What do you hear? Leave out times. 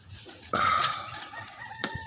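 Chickens clucking in short, scattered calls.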